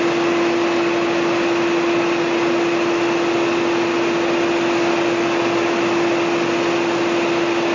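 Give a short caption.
Steady industrial machinery noise: a constant, unchanging hum with an even hiss over it.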